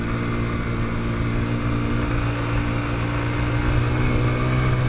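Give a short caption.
Quad bike (ATV) engine running under way across sand.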